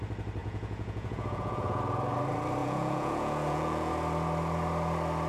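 Suzuki motorcycle engine idling just after start-up, then revved up about a second in and held steady at about 5000 rpm for a charging-voltage test.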